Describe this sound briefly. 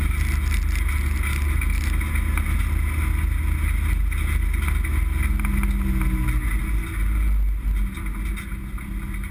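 Dirt-track race car engine running, heard from inside the stripped cockpit, loud and steady with a deep low drone.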